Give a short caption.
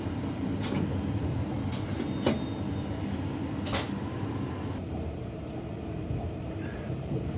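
Steady running rumble of a moving double-decker passenger train heard from inside the carriage.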